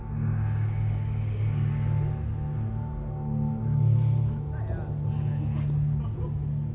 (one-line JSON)
{"title": "Cetatuia Park, Klausenburg, Rumänien - Cluj, Cetatuia, Fortess Hill project, rocket lift off", "date": "2014-05-25 23:00:00", "description": "At the monument of Cetatuia. A recording of the multi channel night - lift off composition of the temporary sound and light installation project Fortress Hill. phase 1 - awakening of the mountain - phase 2 - shepard spiral scale - phase 3 - rocket lift off - phase 4 - going into space - phase 5 - listening through the spheres (excerpt) - total duration: 60 min.\nNote the roof of the monument rattling and resonating with the sound waves.\n- headphone listening recommeded.\nSoundmap Fortress Hill//: Cetatuia - topographic field recordings, sound art installations and social ambiences", "latitude": "46.77", "longitude": "23.58", "altitude": "396", "timezone": "Europe/Bucharest"}